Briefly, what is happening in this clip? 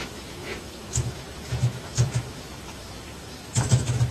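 Crunchy crackers being chewed.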